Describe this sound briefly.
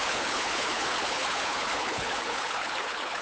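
Water splashing steadily into a pool from wall-mounted water features.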